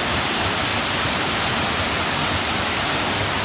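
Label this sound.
waterfall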